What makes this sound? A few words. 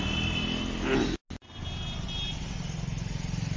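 traffic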